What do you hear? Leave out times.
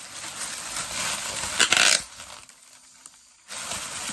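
Clear plastic packaging crinkling and rustling as it is handled and scrunched.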